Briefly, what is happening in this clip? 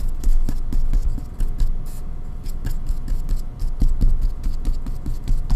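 Paintbrush scratching and dabbing acrylic paint on paper: a rapid, irregular run of short brush strokes.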